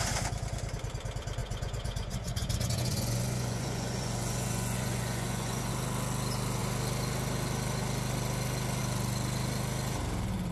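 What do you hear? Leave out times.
Kohler V-twin engine of a Hustler Super S stand-on mower starting at once on the key and running steadily, its speed sagging and recovering a few times. The mower has a fault of dying when the PTO is engaged or the left steering lever is moved, which is traced to a faulty plunger safety switch.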